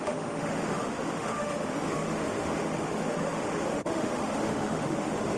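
Heavy stone-quarry machinery running: a steady engine and mechanical din. A few faint short beeps come a second or two in, and the sound drops out briefly about three and a half seconds in.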